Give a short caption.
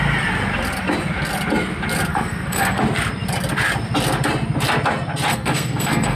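Ratchet wrench clicking in long runs of quick strokes while a bolt on the engine mount is turned.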